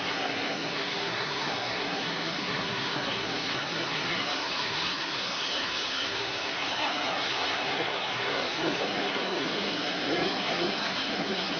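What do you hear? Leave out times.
SunJoe SPX-9009-PRO electric pressure washer running, its motor and pump giving a steady hum under the noise of the water jet spraying a metal kitchen-hood baffle filter.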